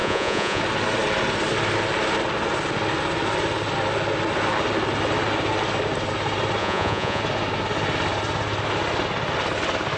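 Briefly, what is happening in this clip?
Eurocopter AS532UL Cougar (Super Puma) twin-turbine military helicopter flying low past, its main rotor and turbines making a loud, steady noise with an even low rotor hum throughout.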